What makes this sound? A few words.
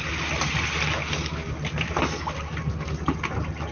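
splashing water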